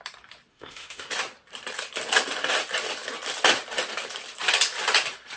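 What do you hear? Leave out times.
Plastic snack bag being handled and opened.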